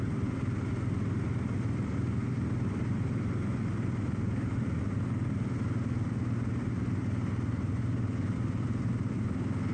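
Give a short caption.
Vehicle engine running steadily at constant speed: a loud, even drone that does not change.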